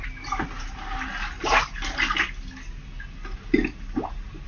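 Liquid pottery glaze sloshing and dripping in irregular splashes, the loudest nearly four seconds in.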